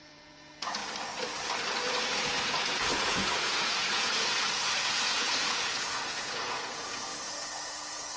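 HO-scale model steam locomotive and its passenger coaches running along the track: a steady whirring, rolling noise that starts suddenly about half a second in, is loudest around two and a half seconds in with one sharp click, then eases off a little. A faint mains hum is heard before the train noise starts.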